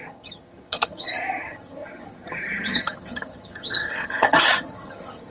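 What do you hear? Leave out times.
Birds calling over and over in short calls, together with sharp snips of scissors cutting okra stalks.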